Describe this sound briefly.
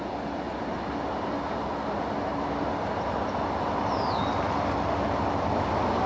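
GE P42DC diesel locomotive hauling a passenger train on the approach, its engine and wheel noise growing steadily louder.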